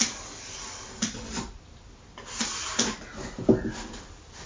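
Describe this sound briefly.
Pieces of pine being set in place on a wooden board jig: wood knocking on wood and sliding across it, with several sharp knocks and stretches of scraping in between.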